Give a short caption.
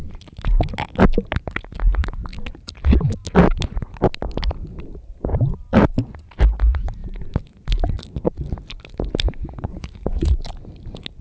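Close-miked, amplified eating: an irregular run of crunches, clicks and low thumps from chewing and handling food.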